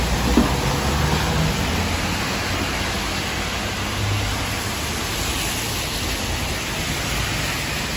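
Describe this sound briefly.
Steady hiss of heavy rain on a wet city street, with tyres swishing on the wet road.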